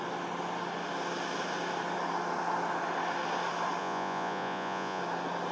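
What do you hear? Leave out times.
Massey Ferguson 7360 PL Beta Paralevel combine harvester running steadily under harvesting load, a continuous engine and machinery drone.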